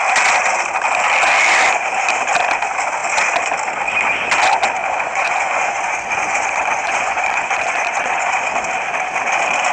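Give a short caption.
Skeleton sled's steel runners sliding over the ice track at speed: a loud, steady rushing scrape, with sharp knocks and clatters as the sled jolts through the curves.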